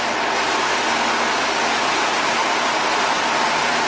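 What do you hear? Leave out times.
Light aircraft's engine and propeller running steadily in flight, heard from inside the cabin as a constant drone mixed with wind noise.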